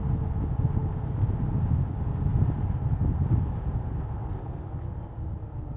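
Low, steady rumble of a moving vehicle, easing off slightly near the end.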